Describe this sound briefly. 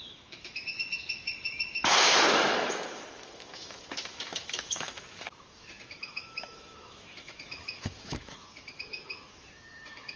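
Short repeated trains of rapid, high chirping calls go on throughout.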